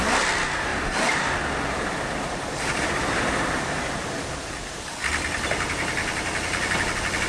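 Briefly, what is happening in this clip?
1977 Dodge D150 pickup's engine running and being revved.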